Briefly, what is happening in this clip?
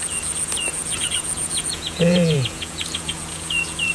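Hands splashing and sloshing in shallow muddy water while groping in the mud for catfish, in short scattered splashes.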